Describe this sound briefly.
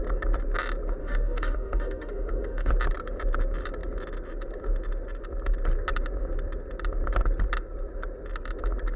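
Riding noise from a bicycle picked up by a bike-mounted action camera: a steady rumble of wind and tyres on asphalt, with frequent irregular rattling clicks from the bike and camera mount on the rough road.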